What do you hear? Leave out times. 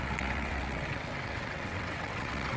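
Pickup truck's engine running as it drives slowly up and pulls alongside, growing louder as it approaches.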